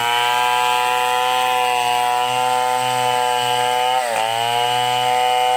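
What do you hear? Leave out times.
Two-stroke Stihl chainsaw cutting through a palm log at high revs.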